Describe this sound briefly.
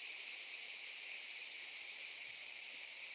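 Cicadas buzzing in a dense, steady chorus from pine trees, one unbroken high hiss.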